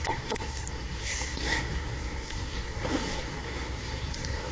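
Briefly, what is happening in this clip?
Cleaver chopping onion on a round wooden chopping board: a few single strokes.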